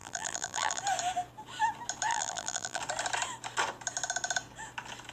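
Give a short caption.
A ghost's death-rattle croak: a rapid clicking, creaking rattle from the throat, in long stretches broken by short pauses.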